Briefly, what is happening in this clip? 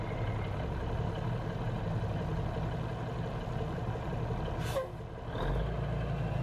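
Cummins NTC290 six-cylinder diesel of a 1979 Ford 9000 dump truck running steadily.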